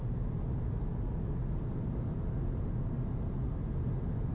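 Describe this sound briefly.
Cupra Ateca's 2.0 TSI turbocharged four-cylinder heard from inside the cabin at high motorway speed, under steady road and wind noise. It eases off.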